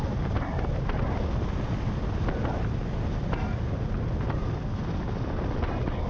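Wind buffeting the microphone over a motorcycle running steadily at cruising speed, with engine and road rumble underneath.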